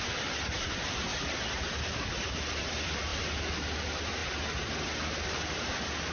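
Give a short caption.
Small waves breaking and washing up a sandy beach in a steady rush of surf, with wind rumbling on the microphone.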